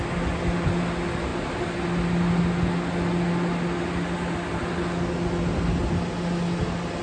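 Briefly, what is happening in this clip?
New York City Subway train running alongside the platform with a steady electric hum and wheel noise.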